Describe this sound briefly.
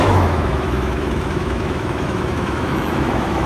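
Road traffic passing close by: a steady hum of engines and tyres.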